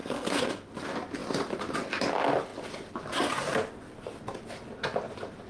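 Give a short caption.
Cardboard shipping box being torn open by hand: a run of irregular ripping and crinkling noises.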